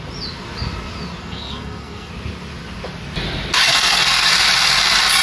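Handheld electric circular saw switched on about three and a half seconds in and running at full speed, getting louder near the end as the blade starts cutting into the solid wooden board. Before it starts, only a low background rumble.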